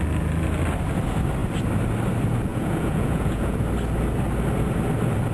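Cabin noise inside a 1997 Geo Metro on the move: the engine's low hum over steady tyre and road noise. The engine hum drops away a little over half a second in, leaving mostly road noise.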